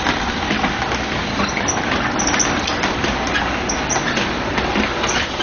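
Model railway train, a small diesel locomotive hauling empty wagons, running along the track: a steady low hiss scattered with many light, irregular clicks.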